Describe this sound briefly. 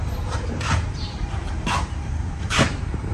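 A rooster crowing.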